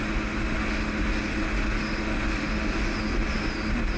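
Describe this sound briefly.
Jet ski engine running steadily under way, with a rush of wind and water over the microphone.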